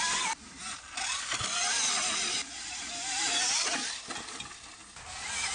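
BHR E-Race electric dirt bike being ridden on dirt: its electric motor and gearbox whine rises and falls in pitch with the throttle over the rush of knobby tyres and wind. The sound breaks off and changes abruptly a few times.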